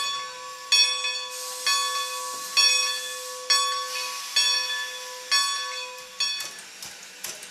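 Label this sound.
steam locomotive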